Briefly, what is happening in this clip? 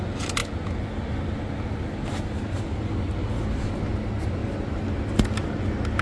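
About half a dozen light metallic clicks and taps as bolts are started by hand into a transmission valve body and its lead frame, over a steady low hum.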